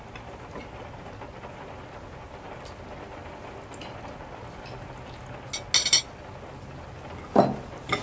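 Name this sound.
cutlery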